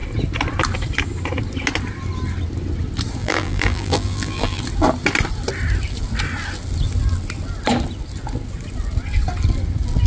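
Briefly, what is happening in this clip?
Scattered clinks and knocks of pots, dishes and utensils as food is prepared.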